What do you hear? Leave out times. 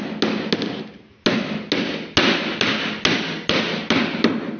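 A hammer nailing timber formwork boards together.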